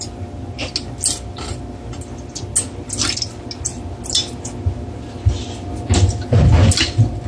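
Bottled lemon juice splashing from its bottle into a glass baking dish in short spurts and drips, with a few louder knocks of handling about six seconds in.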